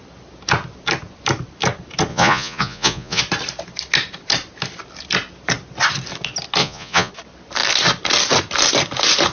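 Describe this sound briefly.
Hands squeezing, kneading and pressing slime, which gives off quick runs of sticky clicks and pops. The takes are separated by a few brief silent breaks.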